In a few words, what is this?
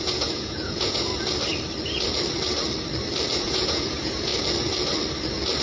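toy train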